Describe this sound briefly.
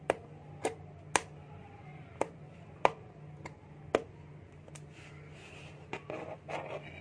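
A homemade capacitor-discharge spot welder firing through copper electrodes onto a thin metal strip.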